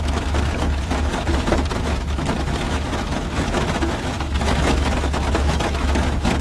Sound effects > Natural elements and explosions
rain variations on car 2
Raining on a car, but you are inside! the car is a Peugeot 407 recorded with a pair of clippy em172 recorded on zoom F3 France, dec 2025
car, drops, field-recording, inside, rain, raindrops, raining, vehicule, water, weather